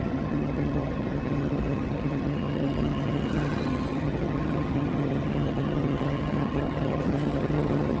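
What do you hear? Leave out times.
New York City subway train heard from inside the car as it rolls along the track.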